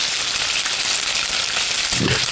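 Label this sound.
frying pan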